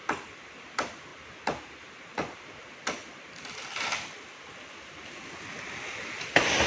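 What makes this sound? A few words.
machete chopping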